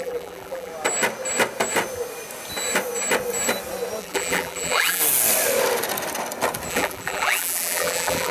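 Electric RC plane's brushless motor (Power 25) and propeller ticking over at low throttle, then spooled up twice, about four and a half and seven seconds in, for the takeoff roll. Each run-up is a steeply rising whine with a rush of prop wash that eases off.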